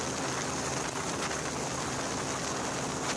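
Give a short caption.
Small aircraft's engine running at a steady drone in flight, with wind rushing over the microphone.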